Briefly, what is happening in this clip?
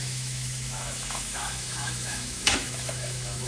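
Pan sauce with fresh lemon juice sizzling and bubbling in a hot frying pan, a wooden spatula stirring and knocking against the pan a few times, over a steady low hum.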